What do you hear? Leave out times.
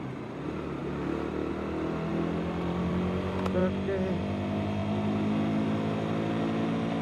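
Suzuki GSX-S150's single-cylinder four-stroke engine running at low speed.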